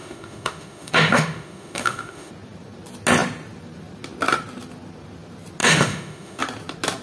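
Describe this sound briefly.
Plastic tongs picking plastic balls out of a hard plastic box.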